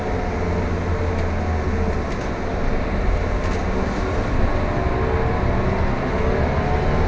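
Inside a Mercedes-Benz OC500LE city bus on the move: a steady deep engine and road rumble, with a drivetrain whine that drifts up and down in pitch as the bus changes speed, and a few faint rattles.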